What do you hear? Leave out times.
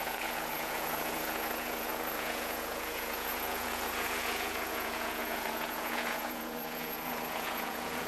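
Bell 427 twin-turboshaft helicopter running at close range, its rotor beating and turbines running steadily as it hovers at the helipad.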